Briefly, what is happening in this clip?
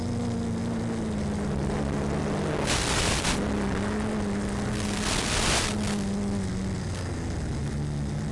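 RC plane's motor and propeller running, heard from the onboard camera.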